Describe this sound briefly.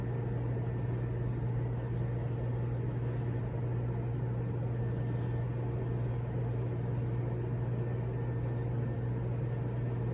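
Room tone: a steady low hum with a faint even hiss, unchanging throughout, with no pencil strokes or other events.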